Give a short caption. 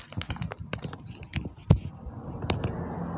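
Crinkling and crackling of a parcel wrapped in packing tape and bubble wrap as gloved hands turn and squeeze it, with a couple of sharper knocks.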